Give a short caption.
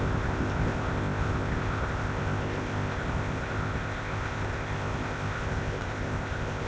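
Steady wind and road roar of a Yamaha Tracer 700 ridden flat out at about 195 km/h in sixth gear, its engine held at top speed.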